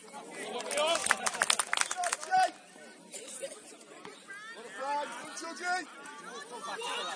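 Players and spectators shouting across an open grass football pitch during play. About half a second in, a burst of rapid crackling lasts nearly two seconds.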